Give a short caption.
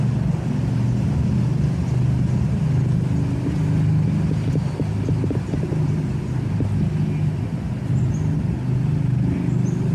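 A low, steady engine rumble.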